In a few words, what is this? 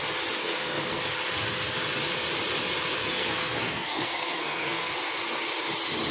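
pressure washer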